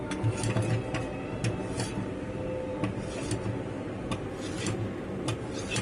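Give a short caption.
Knife scraping and clicking against a plate while set china grass (agar) jelly is cut into small pieces.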